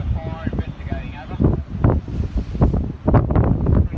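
Wind buffeting the microphone in gusts over the sound of surf, with indistinct voices in the first second or so.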